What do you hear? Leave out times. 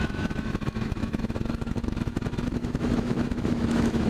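Motorcycle engine running under steady throttle.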